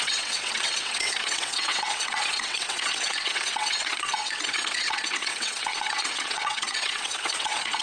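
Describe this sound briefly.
Wooden Marble Machine 2.1 running: a dense, continuous clatter of glass marbles rolling, clicking and dropping onto wood and metal parts.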